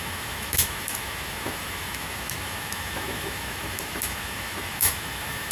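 Plastic K'nex rods and connectors clicking and snapping against each other as they are fitted together: several short, sharp clicks, the loudest about five seconds in.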